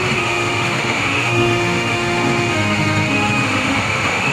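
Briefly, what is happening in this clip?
Electric food chopper's motor running steadily, its blades grinding raw pork into a meatball paste in a glass bowl, with a high whine that wavers slightly.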